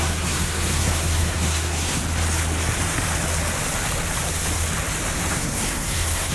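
Boat engine running steadily as the boat heads out under way, with water rushing along the hull and wind on the microphone.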